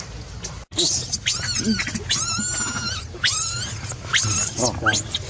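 Baby macaque screaming: a run of shrill, high-pitched cries starting about half a second in, the longest held for about a second, then shorter, lower cries near the end.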